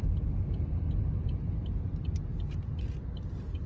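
Car cabin noise while driving: a steady low rumble of road and engine noise heard from inside the moving car.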